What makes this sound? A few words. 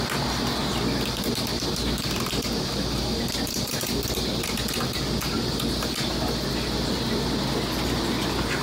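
book pages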